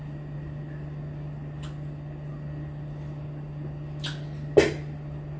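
Steady low electrical hum with a few faint ticks, then a sharp knock about four and a half seconds in as a cup is handled and set on the table.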